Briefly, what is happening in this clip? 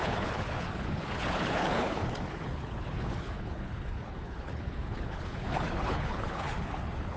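Floodwater rushing and churning through a spillway: a steady rush of turbulent water, with wind buffeting the microphone.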